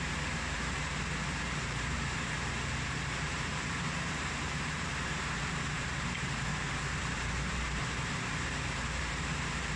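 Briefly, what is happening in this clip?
Steady, unbroken background noise: a constant hiss over a low hum, with no distinct sounds standing out.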